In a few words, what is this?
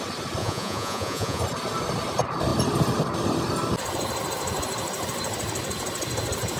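lathe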